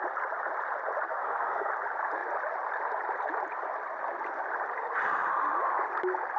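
Shallow river water rushing steadily over a concrete weir ledge. About five seconds in comes a louder rustle lasting about a second, then a sharp click, from the camera being handled.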